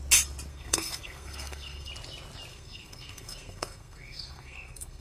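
A steel ladle knocks sharply against an aluminium kadai twice near the start, then stirs sweets in boiling sugar syrup, which bubbles. Short high chirps come quickly one after another in the background, like a bird.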